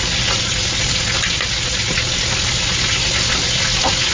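Breaded chicken tenders frying in hot oil, a steady sizzle. Two quick clicks come about one and a half seconds in, and another near the end.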